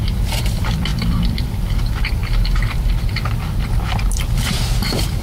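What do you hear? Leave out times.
A person chewing food close to the microphone: irregular small wet clicks and crunches, over a steady low hum.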